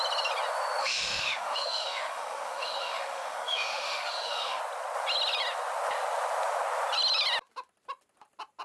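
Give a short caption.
Gull calls over a steady rushing noise.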